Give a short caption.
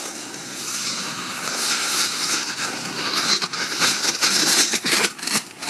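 A small Category 1 ground fountain firework burning.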